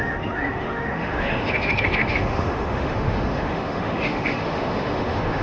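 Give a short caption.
Many short bird chirps and calls repeating over a steady background hiss.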